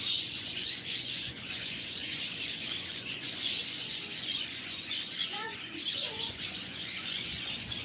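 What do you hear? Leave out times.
Many caged budgerigars chirping and chattering at once in a dense, unbroken chorus.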